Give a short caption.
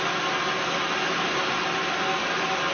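A 5-gallon bottle rinsing, filling and capping machine running: a steady mechanical noise with a constant hum underneath.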